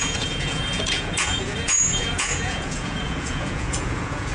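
Several sharp metallic clicks and clinks, unevenly spaced, as Hero Passion Pro clutch plates are pressed by hand into the clutch basket, over a low steady background rumble.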